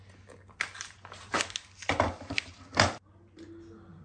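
Hot water poured from a stainless-steel kettle into a ceramic mug over a green tea bag, followed by about six short, sharp crinkling and knocking noises as the tea bag and kettle are handled, the loudest about three seconds in.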